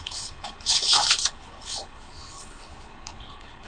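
The page of a hardcover picture book being turned by hand: a brief paper rustle about a second in, with a few faint clicks of handling around it, otherwise near silence.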